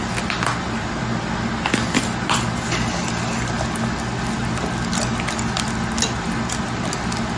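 Wire whisk stirring a thick, creamy vegetable filling in a glass bowl: faint squishing with a few scattered clicks.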